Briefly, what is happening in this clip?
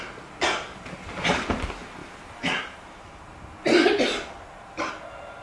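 A person coughing in a fit: about nine harsh coughs at uneven intervals, the last one weaker.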